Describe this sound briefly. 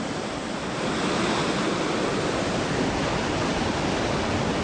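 Artificial surf-pool wave breaking.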